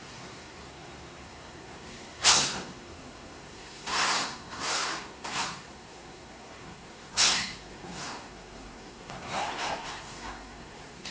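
Short scraping, brushing strokes of a painting tool working paint across the painting surface: about seven brief swishes at uneven intervals, the sharpest about two and a half and seven and a half seconds in.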